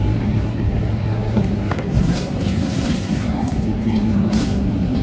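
A metal spatula scraping and smearing soft frosting around the side of a cake, a wet, even swishing with a few sharper scrapes, over a steady low hum.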